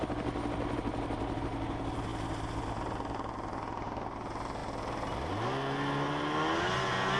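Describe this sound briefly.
Snowmobile engine running.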